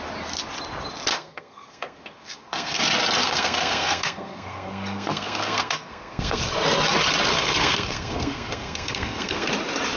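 Sharp metal clanks and scraping at a wood-fired brick oven: the iron oven door is opened and the metal baking tray is dragged forward with a metal hook. The loudest clank comes about half a second in.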